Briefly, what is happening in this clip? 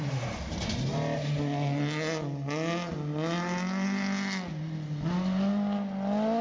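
Rally cars at full throttle on a gravel special stage, the engine note climbing and dropping again and again with gear changes and lifts as each car passes.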